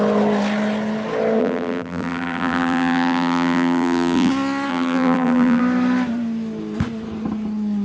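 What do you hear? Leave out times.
Race car engine running at high revs.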